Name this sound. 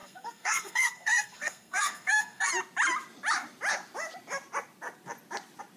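puppy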